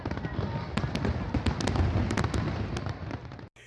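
Fireworks going off: a continuous low rumble of bursts dotted with many sharp crackles and cracks, cutting off suddenly shortly before the end.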